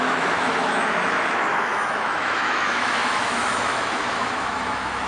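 Steady roar of heavy expressway traffic, engines and tyres together, with a faint high whine falling in pitch about two seconds in.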